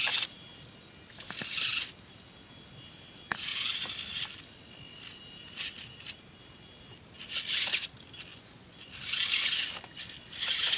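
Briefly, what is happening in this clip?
Losi micro crawler's small electric motor and gears.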